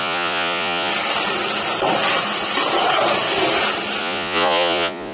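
Chicken sizzling as it fries in a metal pot while a metal spoon stirs in a ground masala paste, with several scraping strokes of the spoon against the pot. The sizzle cuts off abruptly about five seconds in.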